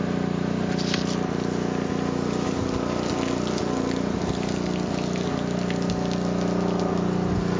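Pressure washer's engine running steadily, with water from the air tank's open drain valve splashing onto concrete.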